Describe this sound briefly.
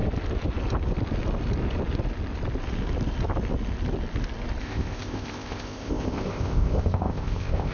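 Wind rushing over a bike-mounted action camera's microphone as a full-suspension mountain bike rolls down a dirt trail, with a steady crunch of tyres and a constant fine rattle of the bike over the bumps.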